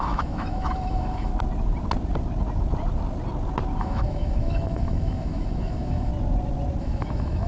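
Outdoor low rumble of wind on the microphone, with a faint steady droning tone over it. A few sharp clicks come from handling a hooked tilapia in netting while the hook is worked loose, the loudest about two seconds in and again nearly four seconds in.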